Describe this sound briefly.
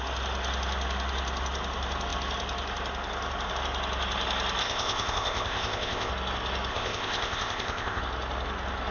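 Small crawler bulldozer's diesel engine running steadily under load as it pushes wet soil.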